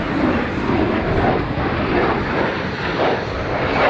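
A USAF A-10 Thunderbolt II's twin General Electric TF34 turbofan engines as the jet manoeuvres overhead, giving a continuous jet engine noise that wavers up and down and grows louder near the end.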